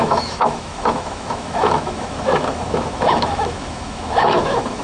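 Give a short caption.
Axial SCX10 RC rock crawler's small electric motor and geared drivetrain whining in short, irregular bursts as it inches up over rock, with its tyres scrabbling on the stone.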